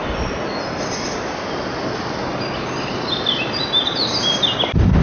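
Small birds chirping over a faint steady background hiss, the short high calls coming thicker from about three seconds in. Near the end a sudden loud rush of wind on the microphone takes over.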